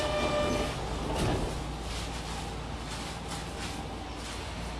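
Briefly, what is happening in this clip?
Kyoto Municipal Subway Tozai Line train heard from inside the car.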